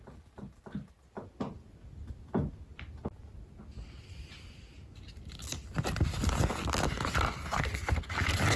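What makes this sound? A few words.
paper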